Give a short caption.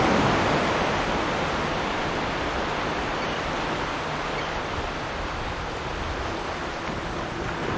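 Wind rushing over the microphone.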